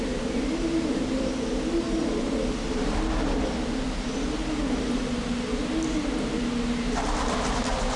Unnamed Road, Bremen, Germany - Valentin bunker, birds
The Valentin bunker in Bremen never got up and running in time during the war. Despite being heavily bombed, its brutal structure still remains; a chilling account of the horrors, forced labour and the crazed megalomania of the war. The bunker has become a habitat for birds, pigeons and swallows that nest and fly through this vast space.
Deutschland, 12 May 2020, 15:10